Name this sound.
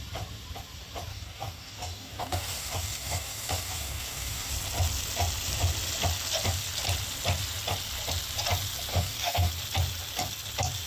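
pestle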